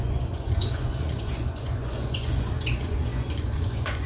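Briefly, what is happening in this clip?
Water dripping: many small, irregular drips over a steady low rumble, like an ambience recording of a dripping bath or spring.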